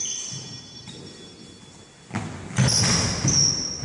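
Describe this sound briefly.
Steel longswords clashing blade on blade several times, each strike leaving a high metallic ring that slowly dies away.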